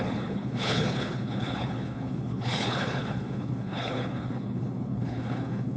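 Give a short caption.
A person's ragged breathing.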